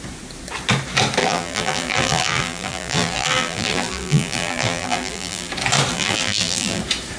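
Two cats scuffling and play-fighting: irregular knocks, scuffs and claw clicks on a laminate floor and against a sisal scratching post, starting about a second in, with the loudest knocks around two and a half and three and a half seconds in.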